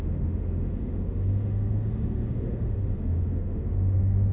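Steady low rumble of a car's engine and tyres on the road, heard inside the cabin while driving slowly.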